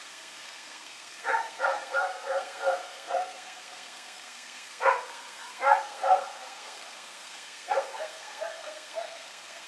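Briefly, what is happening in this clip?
Belgian Malinois barking in repeated bouts of a few quick barks.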